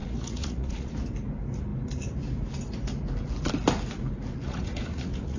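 Packaging crinkling and rustling in the hands as it is opened, a string of small crackles with a sharper one about three and a half seconds in.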